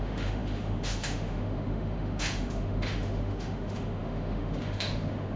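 Handling noise from lockout padlocks, a hasp and a plastic lockout tag: a few scattered small clicks and rustles, the sharpest about two seconds in and again near the end, over a low steady hum.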